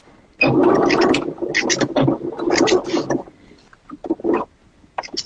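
Domestic sewing machine stitching for about three seconds, then stopping; a few light clicks and rustles follow as the fabric is handled at the machine.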